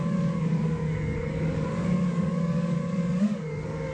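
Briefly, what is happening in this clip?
iFlight Nazgul Evoque F5 5-inch FPV quadcopter's brushless motors and propellers whining, the pitch rising and falling with the throttle.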